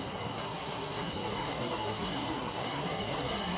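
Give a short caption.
KTM 1290 Super Adventure's V-twin engine running at road speed under a steady rush of wind noise.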